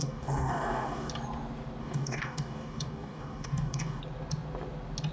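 Computer mouse and keyboard clicking: scattered light, irregular clicks of buttons and keys, with a brief soft rustle about half a second in.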